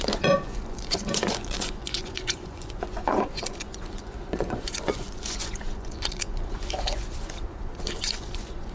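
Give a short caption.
Close-up food-preparation handling sounds: scattered small clicks and crackles, including boiled eggshells crackling as they are peeled by hand.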